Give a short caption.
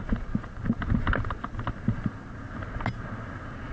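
Mountain bike rattling and knocking over a rough dirt trail on a downhill: irregular thumps and clatter.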